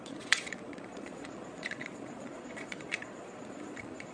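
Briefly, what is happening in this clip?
Hands handling a small plastic toy airplane car.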